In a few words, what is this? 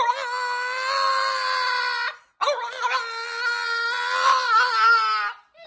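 dog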